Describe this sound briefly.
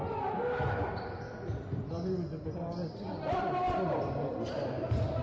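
Basketball dribbling and bouncing on a hardwood court amid squeaking sneakers during live play, with shouting voices, all echoing in a large indoor sports hall.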